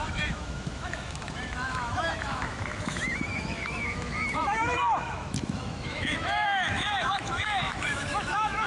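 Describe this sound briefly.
Football players shouting and calling to each other on the pitch.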